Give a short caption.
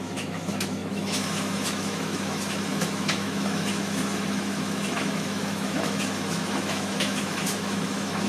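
Hotpoint front-loading washing machine running a wash with a towel in the drum.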